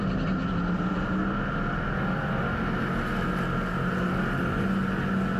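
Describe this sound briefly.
A pack of street stock race cars running together on a dirt oval, their engines making a loud, steady drone.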